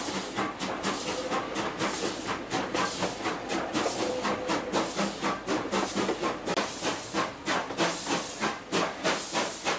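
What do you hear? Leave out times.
Ex-Queensland Government Railways narrow-gauge tank steam locomotive 1047 working along, heard from its footplate.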